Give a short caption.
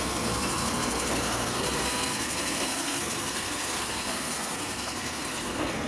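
Steady mechanical din of a wire mesh welding line running, a dense rushing hiss with no clear rhythm that swells briefly a few times.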